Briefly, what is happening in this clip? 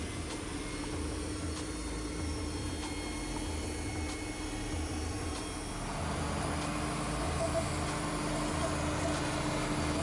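A compact tractor's diesel engine running steadily.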